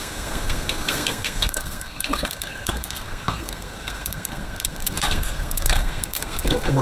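An open wood fire crackling under a steel grill, with irregular sharp snaps and metallic clinks of cooking tongs against the grate. A voice is heard briefly near the end.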